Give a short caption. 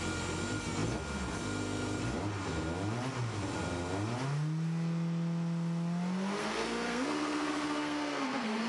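Rally car engine heard from inside the cockpit at full stage pace, revving high with its pitch rising through the gears, with brief dips at shifts and throttle lifts.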